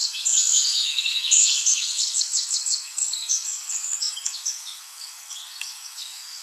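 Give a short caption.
Several songbirds singing.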